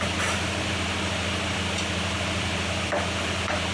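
Steady low kitchen hum with a few faint light taps early on, then two sharp knocks on the worktop about three seconds in, half a second apart, as kitchen things are set down after chopping garnish.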